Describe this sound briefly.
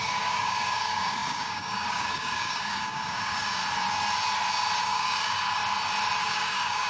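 Ilyushin Il-76T's four Soloviev D-30KP turbofan engines running at low taxi power, a loud steady jet whine over a low rumble.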